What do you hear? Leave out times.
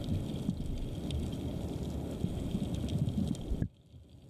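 Muffled low rumble and crackle of river current heard through an underwater camera housing on a cobble riverbed.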